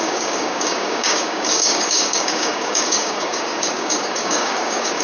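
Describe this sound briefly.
Screwdriver turning down the unused terminal screws on an electrical receptacle: faint, scattered small metallic clicks and scrapes.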